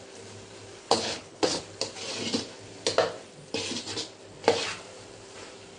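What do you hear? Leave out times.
Metal spatula scraping and stirring thick grated-carrot halwa in a large aluminium kadai.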